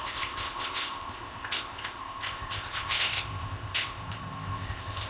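Slotted spatula scraping and tapping on a parchment-lined metal baking sheet while flipping baked cauliflower tortillas: a string of irregular light scrapes and clicks over a steady low hum.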